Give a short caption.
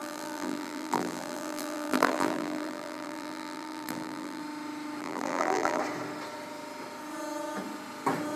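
Hydraulic ironworker with a CNC punching unit: the hydraulic pump hums steadily while the punch strikes through steel plate in a few sharp metallic bangs.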